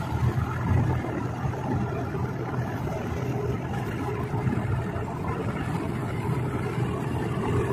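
Standard TSC-513 combine harvester running steadily as it drives, a constant low engine and machinery drone.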